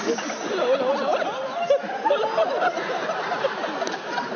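Audience laughing, many voices at once.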